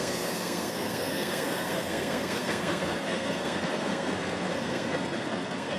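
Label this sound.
freight train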